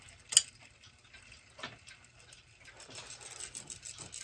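Hammond Bichronous model B2 electric clock running faintly just after being started, with a low hum and a few faint, irregular clicks from its movement, the sharpest about three-quarters of half a second in.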